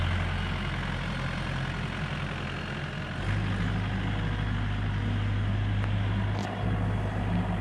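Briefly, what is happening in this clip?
The 2001 Neuson 8002 RDV mini excavator's Yanmar 4TNE98 four-cylinder diesel engine running steadily while the boom and bucket are worked. The engine note shifts several times as the arm moves.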